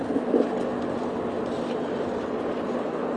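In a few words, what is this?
road traffic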